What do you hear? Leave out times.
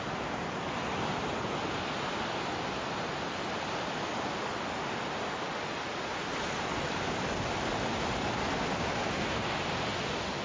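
Ocean surf breaking and washing up a sandy beach: a steady rush of noise that swells louder a few times as bigger waves come in.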